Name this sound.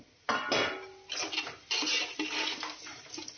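stirring pot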